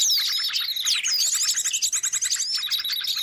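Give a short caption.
Bird-lure recording of small songbirds calling over one another: a dense, continuous mix of high chirps, fast trills and quick falling whistles.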